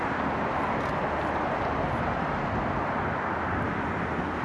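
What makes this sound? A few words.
train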